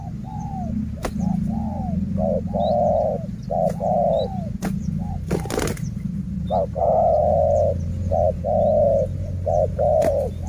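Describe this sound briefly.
Spotted doves cooing in repeated short phrases, mostly in the first two-thirds, with wing flapping as the birds face off.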